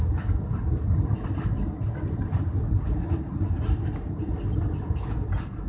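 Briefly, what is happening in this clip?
Steady low rumble inside the cabin of an Airbus A320 as it lands.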